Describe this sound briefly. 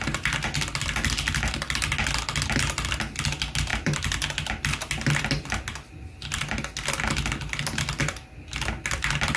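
Fast, continuous typing on a Ducky One 2 Mini mechanical keyboard with lubed retooled Cherry MX Black linear switches and white PBT keycaps, broken by a few short pauses. The lube hushes the spring ping, which leaves the hollow sound of the plastic case more pronounced.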